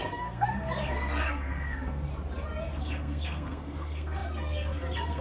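Birds calling in a rapid run of short, falling chirps, over a low steady hum.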